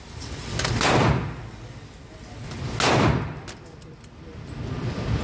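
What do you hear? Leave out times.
Handling noise with scattered clicks.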